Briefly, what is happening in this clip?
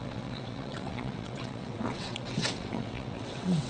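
People chewing food quietly, with a few soft, scattered mouth clicks and smacks over a steady low hum.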